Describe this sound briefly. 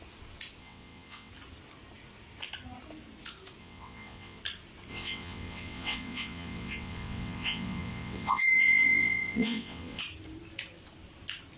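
Close-up chewing of pomelo segments: many small, sharp mouth clicks.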